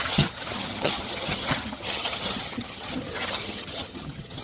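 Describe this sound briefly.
Woven plastic sacks crinkling and rustling as they are carried, with irregular crunching steps on stony ground and a few low bumps of handling.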